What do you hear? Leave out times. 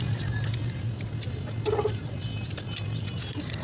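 A thin bamboo strip being shaved and scraped with a small blade, giving scattered short scraping clicks, while birds chirp in the background.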